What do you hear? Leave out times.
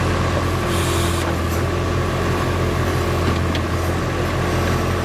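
Avant 528 compact loader's diesel engine running steadily under load as it powers the hydraulics of a backhoe attachment digging. It is a low drone with a steady, thin whine above it.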